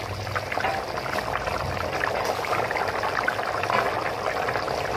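Thick potato curry boiling in a metal pot: a steady bubbling with small pops as bubbles break through the gravy. Its water has mostly boiled away and the gravy is reducing.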